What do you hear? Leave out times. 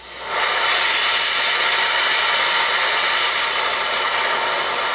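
Airbrush spraying silver touch-up paint.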